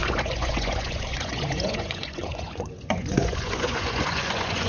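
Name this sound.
pouring water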